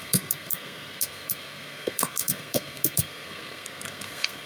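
Typing on a computer keyboard: about a dozen sharp, irregular keystroke clicks, thinning out to a few fainter ones after about three seconds.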